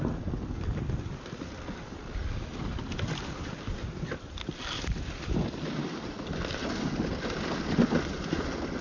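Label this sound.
dirt bike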